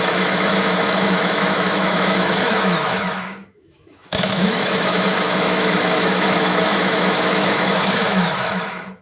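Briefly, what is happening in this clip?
Peugeot 406 starter motor, just serviced, run on the bench straight from a car battery and spinning freely.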